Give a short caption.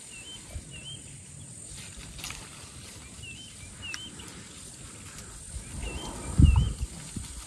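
Elephants feeding on leafy branches.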